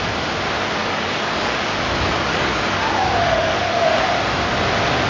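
Heavy rain pouring down on a street, a steady hiss. About two and a half seconds in, a brief tone slides downward for about a second.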